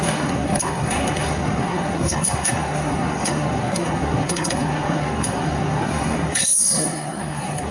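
Small metallic clicks and clinks as a new EBC brake pad is worked into the caliper bracket and its metal clips, over a steady background hum. About six and a half seconds in there is one louder metal clank that rings briefly.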